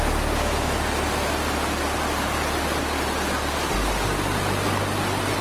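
Steady rushing and splashing of a small mountain stream cascading over boulders and cobbles.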